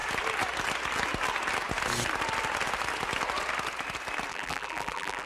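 Crowd applause: dense, steady clapping with faint voices mixed in, easing off slightly toward the end.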